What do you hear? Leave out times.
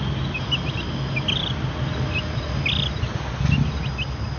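Baby chicks peeping: many short, high peeps scattered throughout, coming thicker at times.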